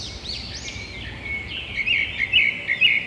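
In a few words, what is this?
bird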